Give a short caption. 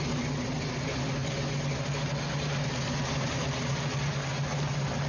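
Supercharged V8 of a 1971 Pontiac LeMans T-37 pro street car idling steadily.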